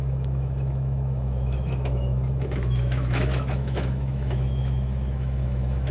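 Diesel engine of heavy earthmoving equipment running steadily, with a cluster of sharp metallic clanks and rattles in the middle.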